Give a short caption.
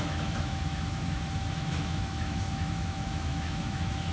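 Steady low mechanical hum of fans and kitchen machinery.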